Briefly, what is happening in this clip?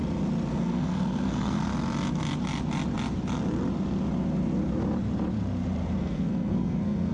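ATV engine running while riding, its pitch wavering a little with the throttle.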